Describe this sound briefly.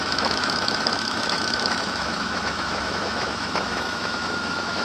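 An engine running steadily, with a high whine that wavers slightly in pitch.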